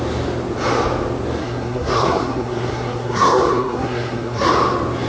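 A man breathing hard from exercise exertion: short, forceful breaths repeating about once every second and a bit, faint.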